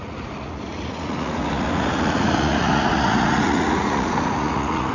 Sound effects > Vehicles
The sound of a car/cars passing. Recorded in Tampere on iPhone 14 with the Voice Memos app. The purpose of recording was to gather data from vehicles passing by for a binary sound classifier.